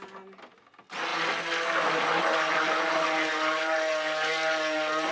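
Handheld stick blender running in a bucket of cold process soap batter, mixing it. It starts suddenly about half a second in, runs at a steady pitch with a churning hiss, and stops just before the end.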